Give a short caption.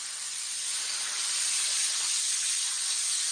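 Steam jet from a car-wash steam cleaner's lance, hissing loudly and steadily.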